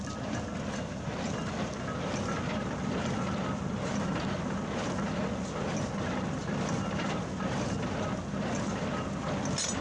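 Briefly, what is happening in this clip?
Farm machinery working in a straw field: an engine running with a dense, steady mechanical clatter.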